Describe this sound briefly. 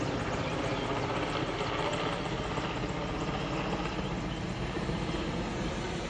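Large firefighting helicopter flying overhead with a water bucket slung beneath it.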